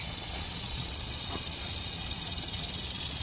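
Garden sprinkler on a tripod stand spraying water from a hose, a steady high hiss.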